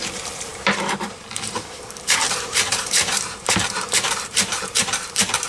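Knife chopping scallion greens on a plastic cutting board: a few separate knocks, then from about two seconds in a quick run of chops, roughly three a second.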